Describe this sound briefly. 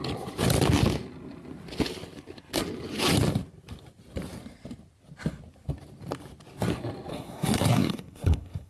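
K'Nex plastic robots pushed by hand across cardboard and knocked together: repeated plastic clacks, thuds and scraping, with several louder bangs as the bots collide.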